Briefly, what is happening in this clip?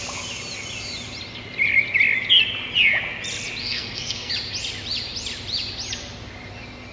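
Birds chirping and calling, many quick high-pitched calls overlapping in bursts over a faint steady low hum.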